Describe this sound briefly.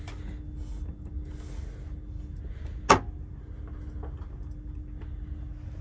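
Seat-back fold-down tray table on a TGV being handled and unfolded.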